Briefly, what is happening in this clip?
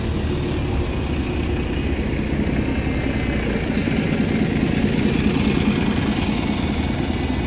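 Bus engines running at close range as buses idle and move off.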